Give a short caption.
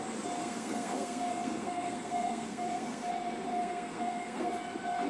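A level-crossing bell rings in a steady repeating tone while a two-car Tobu 8000-series electric train runs past close by. The train's wheels rumble and clatter on the rails, with a few short high squeals.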